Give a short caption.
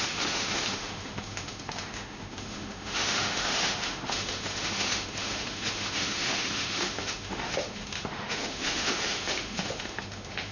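Thin clear micro-perforated CPP (cast polypropylene) plastic bag crinkling as it is handled, opened and pulled hard between the hands to test its strength, in bursts with quieter pauses between and a couple of sharper snaps of the film.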